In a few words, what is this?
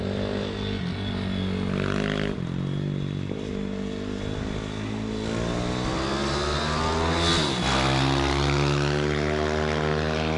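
racing engine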